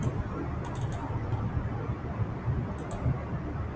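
Computer mouse clicking a few times, some clicks in quick pairs, over a faint low hum.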